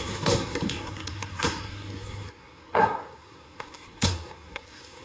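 A few knocks and clicks as a NutriBullet blender's cup is handled on its base on a wooden table, then a drinking glass is set down. The loudest knock comes about three seconds in, with a short ring. The blender motor is not running.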